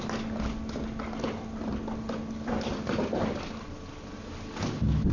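Hydraulic waste compactor working a load of mixed waste: a steady low hum with scattered crackling, clatter and knocks as bags, bottles and leaves shift, and a heavy low thud about five seconds in.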